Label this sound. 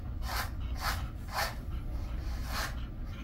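grooming brush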